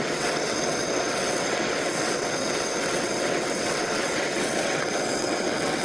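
Handheld gas torch burning with a steady rushing hiss while its flame heats a snowmobile clutch's spider nut to soften the thread-locker.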